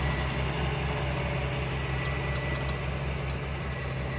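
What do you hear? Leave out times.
Massey Ferguson 8130 tractor's diesel engine running steadily under load as it pulls a disc plough through the soil, with a steady whine over the engine note.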